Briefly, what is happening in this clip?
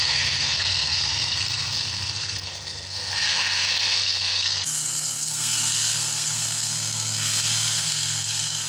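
Ghevar batter poured in a thin stream from a squeeze bottle into hot ghee in a small steel saucepan.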